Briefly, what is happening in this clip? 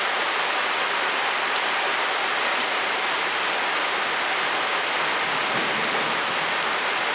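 Steady rain falling on grass and leaves, an even hiss.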